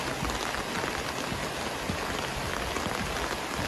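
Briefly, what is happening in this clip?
Steady rain falling, with many separate drops ticking close by.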